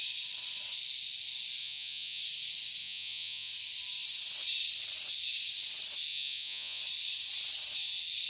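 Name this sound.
insects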